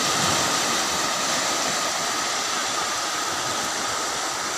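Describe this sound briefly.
Sea surf: low waves breaking and washing up a sandy beach in a steady rush.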